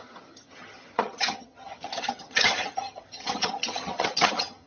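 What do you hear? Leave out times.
Metal tools and fittings clinking, clattering and knocking against each other and against an aluminium tool case as it is rummaged through.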